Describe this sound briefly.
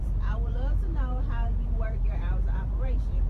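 A man talking inside a moving semi-truck cab, over the steady low rumble of the truck's engine and road noise at highway speed.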